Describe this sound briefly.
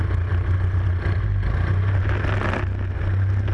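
Prokart racing kart's engine running continuously at race pace, rising and falling with the throttle, heard from a camera mounted on the kart. A heavy low rumble sits under it throughout.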